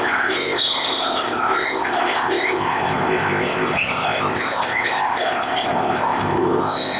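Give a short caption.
Spectators and coaches at a college wrestling match shouting and talking over one another without pause in a large gym hall, with occasional brief high-pitched squeaks.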